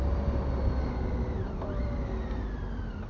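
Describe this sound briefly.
Triumph Tiger 800's three-cylinder engine running under way, heard from a helmet camera over a steady low wind rumble.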